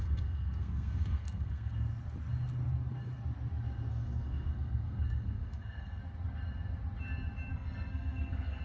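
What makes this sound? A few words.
freight train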